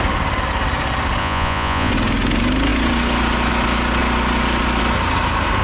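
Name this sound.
sawmill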